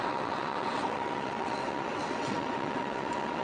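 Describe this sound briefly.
Fire engine's diesel engine running steadily in the firehouse bay: an even, unbroken drone with a constant high whine over it.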